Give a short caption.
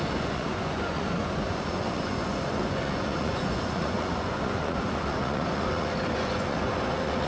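2TE116 twin-section diesel locomotive passing close by, its 5D49 V16 diesel engines running steadily with a faint steady whine, growing gradually louder as it nears.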